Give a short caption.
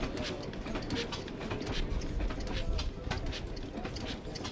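Antique horizontal stationary engine with a large flywheel running, giving a continuous mechanical clatter of rapid sharp clicks over a low rumble.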